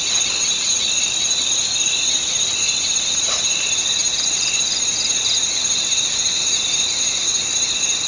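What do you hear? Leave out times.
Steady insect chorus: dense, high-pitched trilling.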